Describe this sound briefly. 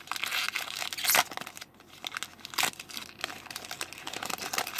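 Foil wrapper of a Magic: The Gathering Core Set 2020 booster pack crinkling and crackling as it is handled and torn open, with sharp crisp snaps among the rustling.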